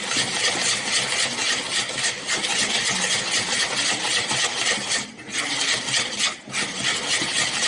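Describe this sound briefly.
Hand whisk beating an egg, sugar and margarine mixture in a bowl.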